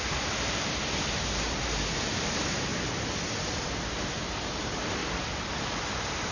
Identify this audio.
Soundscapes > Nature
The wind-blown desert sand flows downward. No birds, no animals, just the sand flowing endlessly, as if it never stops until the dunes reach the sea. It's very soothing. It sounds like rolling grains or cereals. You can easily make a loop with this track. * No background noise. * No reverb nor echo. * Clean sound, close range. Recorded with Iphone or Thomann micro t.bone SC 420.